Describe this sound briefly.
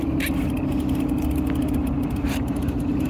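Small boat's outboard motor running steadily with an even hum, with a few faint clicks on top.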